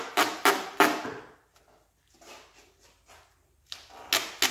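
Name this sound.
duct tape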